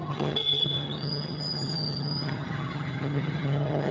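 Motorcycle engine running at low speed with road noise. A high-pitched squeal starts about half a second in, rises in pitch about a second in, and fades out a little later.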